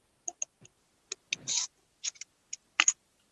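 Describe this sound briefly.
About a dozen light, irregularly spaced clicks and taps over an otherwise silent background.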